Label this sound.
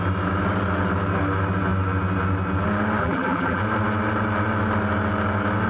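drone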